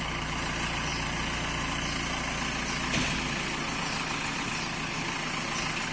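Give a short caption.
JCB 3DX backhoe loader's Kirloskar diesel engine running steadily while the backhoe digs, with a few sharp clanks along the way.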